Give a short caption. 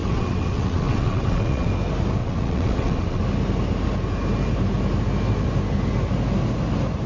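Small floatplane's engine and propeller heard from inside the cabin while landing on water. The engine drone and rushing air are loud.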